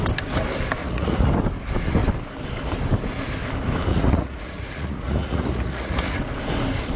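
Wind buffeting the microphone of a camera on a moving bicycle ride: a rough, uneven rumble that swells and dips, with a few light clicks and rattles.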